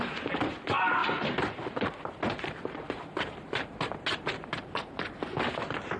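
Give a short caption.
Scuffle and chase: a dense run of thuds and quick footsteps.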